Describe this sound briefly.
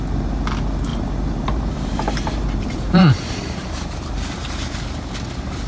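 A man chewing a mouthful of sandwich.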